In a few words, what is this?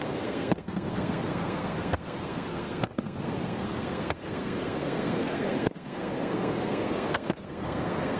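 fireworks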